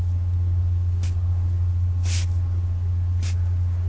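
Stylus strokes on an iPad screen as short arrows are drawn: four brief scratchy swipes about a second apart, over a steady low hum.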